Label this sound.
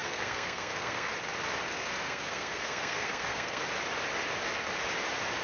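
firecrackers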